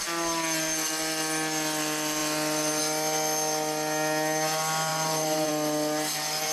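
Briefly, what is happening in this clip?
Angle grinder with a toothed blade cutting through a plastic headlamp housing: a steady motor whine with a high cutting hiss, its pitch dipping a little under load.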